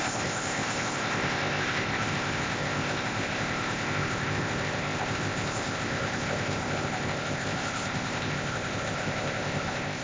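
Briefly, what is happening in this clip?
Band sawmill running steadily, its blade sawing through a giant teak log.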